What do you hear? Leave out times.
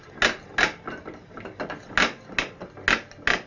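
Cast-iron pattern maker's vise being wound by its screw handle, the jaws closing. It gives a run of sharp clacks, about nine in all, several coming in quick pairs.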